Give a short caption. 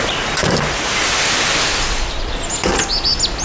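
A kitchen knife chops sharply into a wooden cutting board over and over as crucian carp are scored across the body. Later a steady sizzle takes over: potatoes frying in oil in a cast iron skillet over the fire. Small birds chirp faintly throughout.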